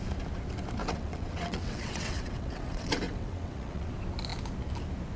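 Scattered crisp crackles and clicks of a potato chip being crunched, with one sharper snap about two and a half seconds in.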